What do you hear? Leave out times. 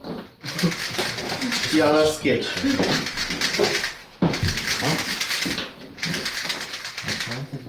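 Indistinct voices talking in a small room, with the fast plastic clicking of 3x3 speed cubes being turned.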